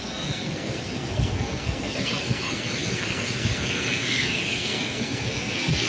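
Ride-on floor scrubber running with a steady mechanical hiss, growing louder in the last couple of seconds as it comes close.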